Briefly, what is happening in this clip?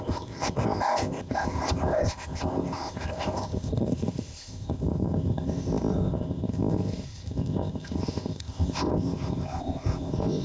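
Bluetick Coonhound baying: several long, drawn-out bawls at intervals over a steady low rumble.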